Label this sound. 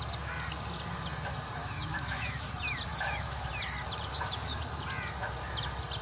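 chicken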